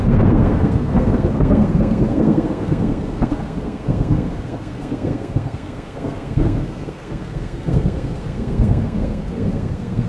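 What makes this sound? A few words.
thunder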